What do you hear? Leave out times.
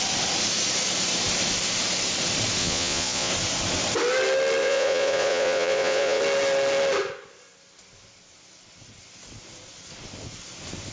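Steam hissing loudly from the Lima 2-8-4 locomotive Pere Marquette 1225.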